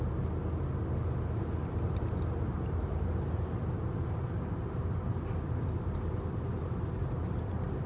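Steady road and engine noise of a car driving along, heard from inside the cabin.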